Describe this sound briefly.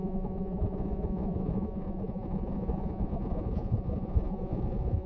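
Car engine accelerating flat out from a standstill through the gears, heard inside the cabin.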